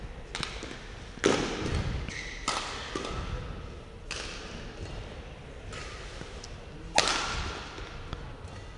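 Badminton rackets striking the shuttlecock in a rally: a handful of sharp hits spaced a second or more apart, the loudest about six and a half seconds in, with brief squeaks of players' shoes on the court between them.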